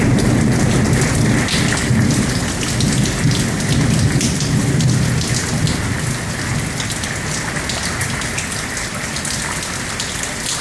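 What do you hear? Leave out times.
Steady rain falling.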